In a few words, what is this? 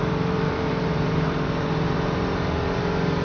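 motor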